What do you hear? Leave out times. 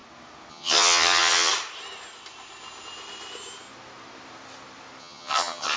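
Air-powered wrench on the S10's motor mount bolts.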